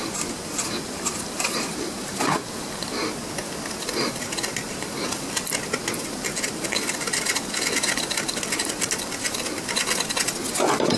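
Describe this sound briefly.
Small handling sounds from a plaster cast of a skateboard wheel: faint scratching and rubbing of fingers and a metal blade on the plaster, with a few sharp clicks and taps.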